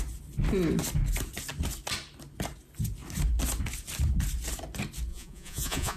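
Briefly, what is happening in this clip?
A deck of cards being shuffled by hand: a long run of quick, irregular papery clicks.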